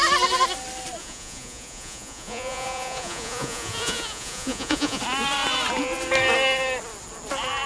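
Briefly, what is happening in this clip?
A herd of goats bleating, with many short calls that overlap and repeat throughout.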